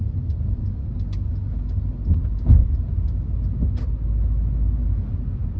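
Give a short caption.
Cabin noise of a Hyundai HB20 1.6 automatic's four-cylinder engine and tyres, creeping in stop-and-go traffic.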